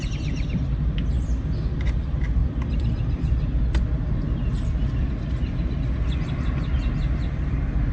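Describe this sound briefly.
Birds chirping and trilling over a steady low rumble of outdoor background noise, with a few faint clicks.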